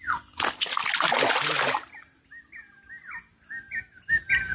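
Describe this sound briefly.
Water splashing as a snakehead fish thrashes on a set hook-line in shallow swamp water, in two bursts.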